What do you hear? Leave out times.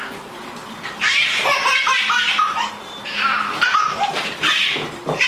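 A baby laughing hysterically in several high-pitched bursts of squealing laughter, with short quieter gaps between them.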